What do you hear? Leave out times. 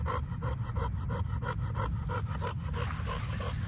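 An XL American bully dog panting close by, a quick, steady run of breaths.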